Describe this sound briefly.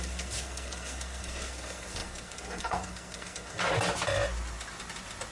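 A steady low hum.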